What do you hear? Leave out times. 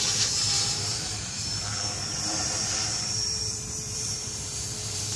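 Electric Align T-Rex 450 Pro RC helicopter in flight: a steady high whine from its brushless motor and gears over the rotor's low hum, head speed held steady by the ESC governor.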